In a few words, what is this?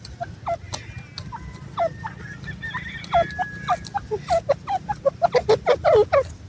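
francolin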